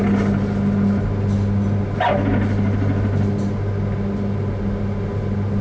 World Listen Today My Kitchen No Longer Tomorrow
wld, world listening day